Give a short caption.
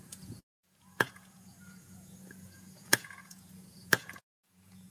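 Kitchen knife chopping through raw chicken feet onto a round wooden chopping board.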